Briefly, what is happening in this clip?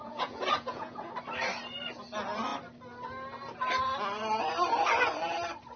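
A mixed flock of laying hens (Rhode Island Red, Barred Plymouth Rock and Black Australorp) clucking and calling all together.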